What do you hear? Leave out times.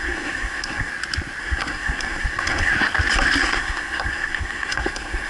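Mountain bike rolling down a rocky, rooty trail: a constant rattle and clatter of the bike, with sharp knocks as the tyres and suspension hit rocks and roots.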